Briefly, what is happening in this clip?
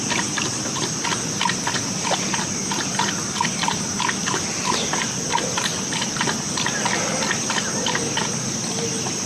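Steady high chirring of crickets or other insects.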